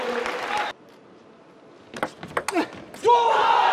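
Arena crowd noise with clapping, then after a sudden drop a quiet hall with a quick run of sharp clicks of a table tennis ball on bat and table, followed near the end by a loud burst of crowd cheering and shouting.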